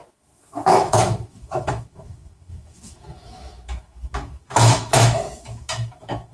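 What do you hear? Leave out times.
Scattered clicks and knocks of an open sheet-metal desktop computer case and a screwdriver being handled.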